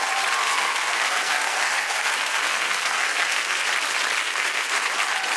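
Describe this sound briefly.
Large audience applauding: dense, steady clapping from many people.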